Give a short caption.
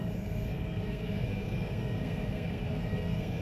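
Helicopter in steady cruising flight, heard from inside the cabin: a constant loud drone with a fast low throb and two steady whining tones, one mid and one high.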